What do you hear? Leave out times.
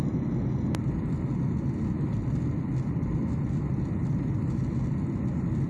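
Jet airliner cabin noise in flight heard from a window seat: a loud, steady low rumble of engines and rushing air.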